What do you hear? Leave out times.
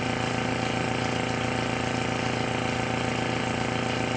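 Small electric air compressor pump running steadily with an even hum, pumping air into a well-water aeration tank and building pressure in it.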